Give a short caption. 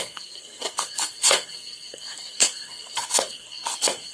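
Knife slicing a fresh bamboo shoot by hand.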